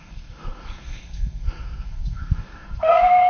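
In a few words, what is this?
hounds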